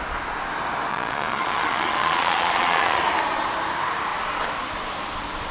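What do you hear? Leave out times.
A road vehicle passing by.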